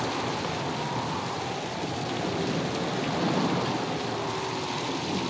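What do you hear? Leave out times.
Storm effects on a film soundtrack.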